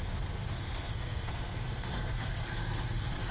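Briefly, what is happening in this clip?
Vehicle engine running and road noise heard from inside the cabin while driving, with a thin whine that shifts in pitch and a few short knocks over bumps.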